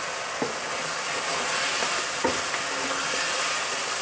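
Diced potatoes and onion with spice paste frying in oil in a metal wok, a steady sizzle while they are stirred with a spatula, which knocks against the pan twice.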